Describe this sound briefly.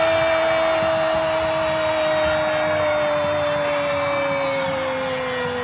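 A Brazilian football narrator's long drawn-out goal cry.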